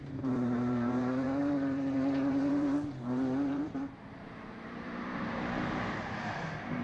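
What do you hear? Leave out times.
Rally car engines driven hard on a loose gravel stage, several cars in turn. The engine notes climb and fall with gear changes and throttle.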